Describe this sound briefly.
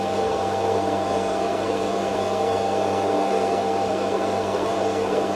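A steady mechanical hum with a hiss over it, holding several constant tones.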